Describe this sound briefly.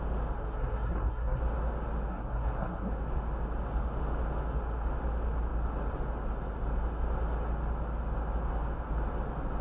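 Steady road and engine noise inside the cabin of a moving car.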